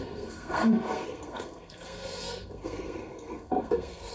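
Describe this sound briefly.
Close-up eating sounds: fingers squishing and mixing rice on a plate and soft chewing.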